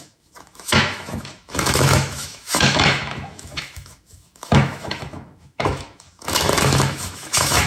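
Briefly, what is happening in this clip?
Tarot deck being shuffled by hand.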